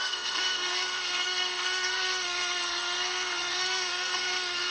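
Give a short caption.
Small handheld rotary tool with a spherical burr grinding into pine knot wood: a steady high-pitched motor whine.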